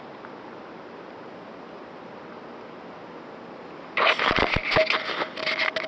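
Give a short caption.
Close handling noise on a Runcam 2 action camera.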